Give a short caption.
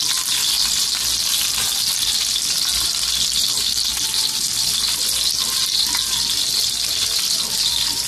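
Chopped garlic, onion and chili tipped into hot oil in a wok and sizzling steadily.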